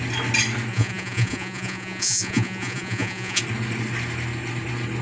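A few short, light clinks and knocks of plates and plastic tableware being handled on a table, the sharpest one near the middle, over a steady low hum.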